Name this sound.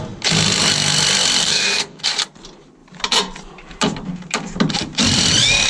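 cordless drill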